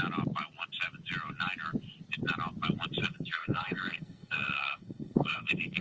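A man's voice heard through a mobile phone on speaker, talking continuously. About four and a half seconds in it holds a drawn-out 'uhhh'.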